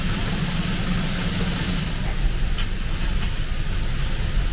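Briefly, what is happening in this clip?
Steady hiss of steam and spraying water from beneath a C11 steam locomotive, with a deep rumble underneath and a few faint ticks.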